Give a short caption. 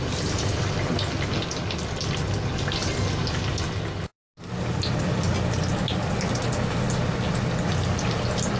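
Battered onion slices (onion bajji) deep-frying in hot oil in a pot: a steady sizzle with frequent crackles and pops.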